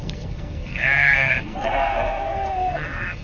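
Bleating from a flock of sheep and goats: a loud short bleat about half a second in, then a longer, quavering bleat.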